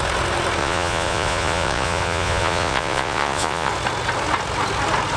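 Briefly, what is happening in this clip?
Fordson County crawler bulldozer's engine running steadily while the machine pushes soil with its front blade, with scattered light clicks over the engine sound.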